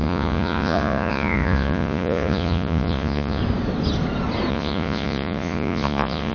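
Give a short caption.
Small birds chirping: short high chirps repeat throughout.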